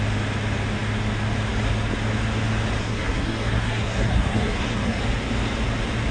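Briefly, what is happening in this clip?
Steady road and engine noise heard inside a car cruising at highway speed, with a low drone throughout.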